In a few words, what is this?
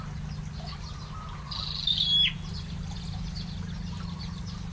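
bird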